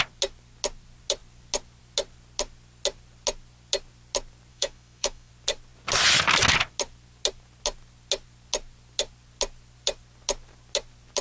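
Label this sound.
clock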